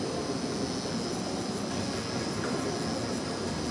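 Pen-style tattoo machine running steadily with a buzzing hum as the needle works dots into practice skin.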